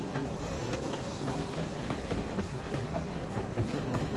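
Little Puffer miniature steam train running on its track: a steady rumble with scattered sharp clicks.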